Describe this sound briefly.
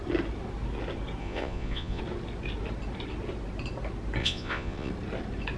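Close-miked eating of a large pickle.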